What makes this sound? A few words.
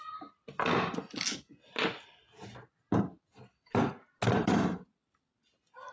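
router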